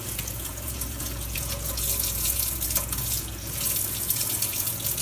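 Kitchen faucet running steadily into a stainless steel sink, the water splashing over a roasted green chile as it is rinsed and peeled by hand.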